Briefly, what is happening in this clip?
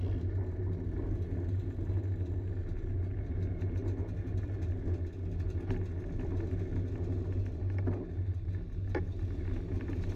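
Scooter engines running steadily at an even cruising speed on the move, a constant low drone with no revving or gear changes.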